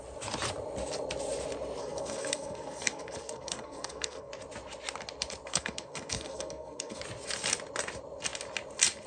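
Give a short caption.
Crinkling and scraping of thin white protective wrap as it is pulled off a dark camera carrying case, with light clicks and rubbing as the case is handled.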